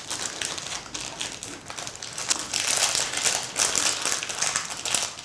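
Parchment paper crinkling faintly and irregularly as its edge is folded over and crimped shut in small quarter-turn folds.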